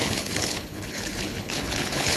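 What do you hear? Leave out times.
Plastic bag and instant-noodle packets crinkling as they are handled.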